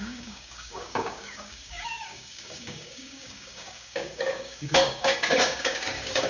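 Dishes and cutlery clattering at a kitchen counter while a mixture is prepared: fairly quiet at first, then a busy run of sharp clinks and knocks from about three and a half seconds in. Faint voices murmur underneath.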